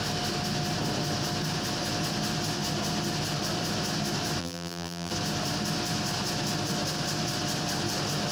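Serra ME 110 sawmill running steadily: a continuous, even mechanical noise with a faint steady whine.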